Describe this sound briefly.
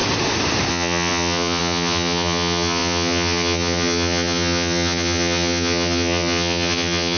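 Waterfall pouring over rock into a rainy-season mountain stream, a steady, even rush of water.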